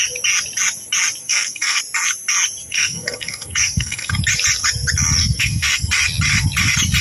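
Swiftlet lure call played from a swiftlet house's speaker: rapid repeated swiftlet chirps, about three to four a second, used to draw swiftlets in at dusk. A low, uneven rumble joins about two and a half seconds in.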